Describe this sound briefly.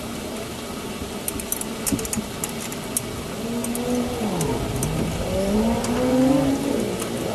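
Ratchet wrench clicking in short runs while turning a gearbox mount bolt, with metal tool clinks.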